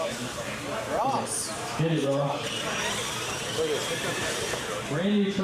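Indistinct voices of people talking in a large hall. Through the middle, a faint high whine rises and then falls: the electric motor of a radio-controlled monster truck revving.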